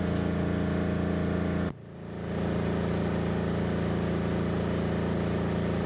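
Mosa generator's single-cylinder Yanmar diesel engine running steadily after a service, on GTL fuel, on which the owner thinks it runs more smoothly. About two seconds in the sound drops sharply and comes back within half a second.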